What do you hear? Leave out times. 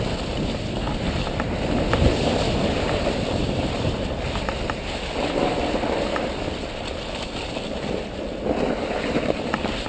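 All-terrain vehicle riding over a snow-covered track, heard from a camera mounted on it.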